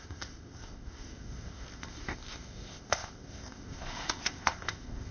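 Handling noise from a Sony camcorder being turned over and opened to find its memory card slot: light rustling and scattered sharp plastic clicks, one louder click in the middle and a quick run of four small clicks near the end.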